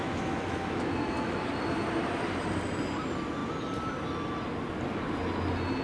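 Steady street traffic noise: a constant rumble and hiss of passing vehicles.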